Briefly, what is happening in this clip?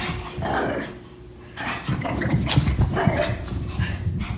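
A Shih Tzu dashing in circles on carpet.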